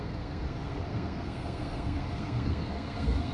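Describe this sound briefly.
Sydney light rail tram pulling into the stop, its running sound growing louder as it nears. A thin electric whine falls steadily in pitch as it slows.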